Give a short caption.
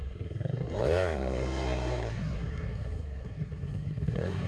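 Dirt bike engines.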